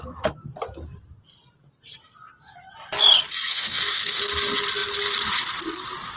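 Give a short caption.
A few clinks of steel dishes being set down.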